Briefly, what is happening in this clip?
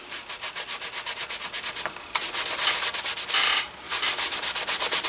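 A green pad buffing excess conditioner off a black leather holster, in quick back-and-forth rubbing strokes.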